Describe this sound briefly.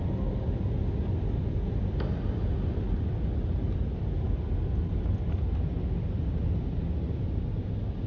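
Automatic car wash machinery running, heard from inside the car's cabin as a steady, heavy rushing noise that slowly fades.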